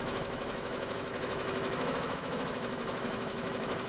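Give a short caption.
HSW single-head 12-needle computerized embroidery machine stitching: the needle bar hammers rapidly and the motor hums steadily, with its pitch stepping slightly as the frame moves.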